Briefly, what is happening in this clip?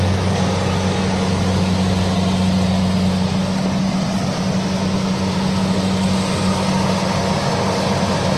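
Kubota DC-70 combine harvester working.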